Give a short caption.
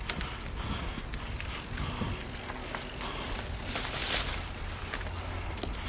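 Nukeproof Scout 290 hardtail mountain bike rolling down a dirt singletrack. Tyres run over dirt and leaves, and the chain and frame rattle with many short clicks over the bumps. A steady low rumble of wind and trail vibration sits on the microphone underneath.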